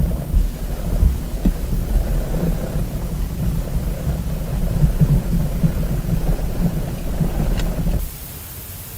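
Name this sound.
microphone rumble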